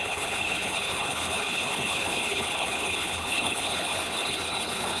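Wood lathe running steadily while a short quarter-inch twist drill bit, held still in a chuck, bores into the end of the spinning wooden blank.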